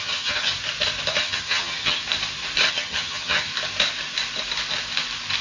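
Hand-twisted salt grinder grinding Himalayan pink salt, a fast run of dry clicks and crunches, over the steady sizzle of pork belly frying in a pan.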